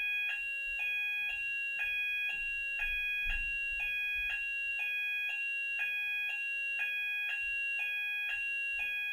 Dumfries, UK - fire alarm ...
fire alarm ... dpa 4060s in parabolic to mixpre3 ... best part of two hours before it was silenced ...